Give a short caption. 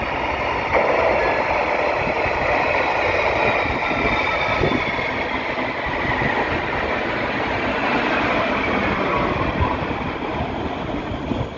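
Underground metro train running into the station past the platform and slowing, with a steady rumble of wheels on rail and a whine that falls in pitch as it slows.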